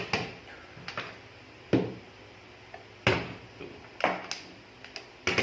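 Partly filled plastic water bottle being flipped and landing on a table: a series of about eight sharp knocks, some in quick pairs as it bounces and tips over.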